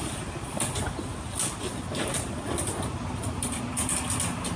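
Irregular light clicks and rattles of stiff copper cable being handled and worked into a breaker panel's neutral bar, with a sharper click near the end.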